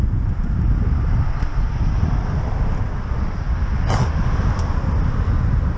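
Wind buffeting the microphone of a camera on a moving bicycle, a steady low rumble, with a car passing on the road alongside around the middle. A brief click about three and a half seconds in.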